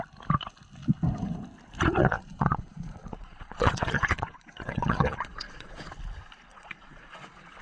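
Seawater splashing and sloshing at the surface beside an inflatable boat's hull as the microphone dips in and out of the water, in irregular surges for about six seconds, then calmer.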